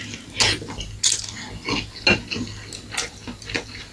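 Two people eating: soft chewing with a few scattered light clicks of spoon and chopsticks against ceramic bowls.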